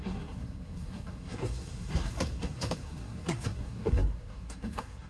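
Low rumble of a Ford motorhome's engine and drivetrain heard from inside the cab while it rolls slowly, with a string of sharp clicks and knocks from about two seconds in, dying down toward the end.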